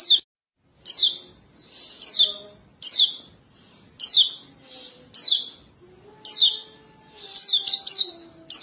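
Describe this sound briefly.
Fledgling yellow-breasted white-eyes (kecial kuning) begging.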